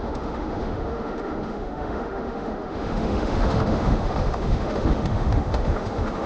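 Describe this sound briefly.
Mountain bike riding, heard from a handlebar-mounted action camera: a steady rush of wind on the microphone mixed with the rumble of the tyres rolling over grass and a rutted dirt track.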